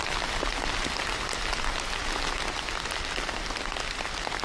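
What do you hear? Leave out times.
Steady rain falling, with many separate drops tapping sharply close by.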